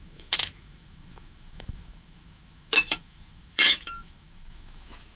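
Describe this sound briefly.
Sharp metallic clanks of metal striking metal. A few scattered knocks come first.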